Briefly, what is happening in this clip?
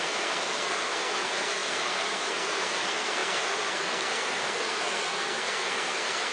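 Waterfall rushing steadily as water cascades down over rock ledges into a pool.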